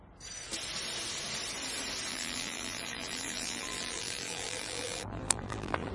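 Kitchen faucet running into a watering can, a steady gush of water filling it that cuts off suddenly about five seconds in, followed by two sharp clicks.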